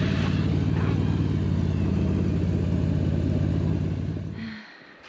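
Argo ATV engine running steadily, then dying away about four and a half seconds in.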